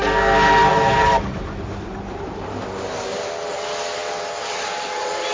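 Steam locomotive whistle blowing: a loud multi-note blast that cuts off suddenly about a second in, then a softer steady whistle from about halfway.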